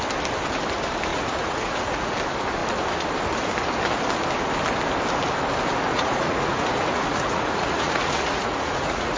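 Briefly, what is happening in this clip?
Steady rain falling on leafy plants, an even hiss with scattered drop ticks.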